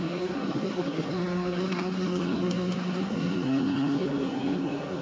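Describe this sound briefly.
Volvo crawler excavator's diesel engine running steadily as the machine swings its loaded bucket.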